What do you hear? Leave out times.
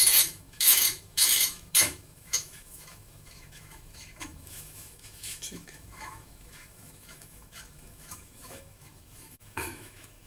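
Plastic wrapping crinkling and rustling loudly as it is pulled off a gas cooktop's pan supports.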